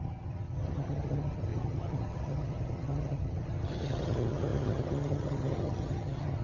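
Steady low hum and rumble of the Liberty Square riverboat's machinery as the boat cruises, with no speech over it.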